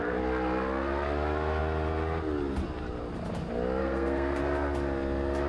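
Kawasaki Ninja 250 parallel-twin motorcycle engine accelerating, its pitch climbing steadily. A little under two and a half seconds in, the pitch falls away and stays lower for about a second, then climbs again.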